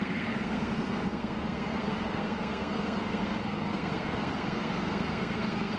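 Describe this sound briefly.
Diesel engines of fire engines running as the trucks pull out of the station, with three short hisses of air brakes being released.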